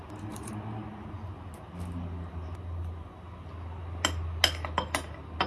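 A metal spoon clinking against a ceramic bowl while strawberries in milk are stirred, about six sharp clinks in the second half, over a low steady hum that stops near the end.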